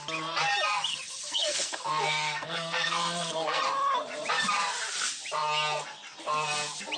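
Domestic geese honking loudly over and over, in a flock.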